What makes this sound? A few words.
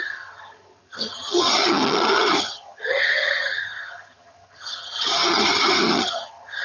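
person snoring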